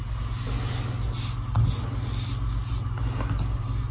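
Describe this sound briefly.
Low steady hum with faint rustling and three dull thumps.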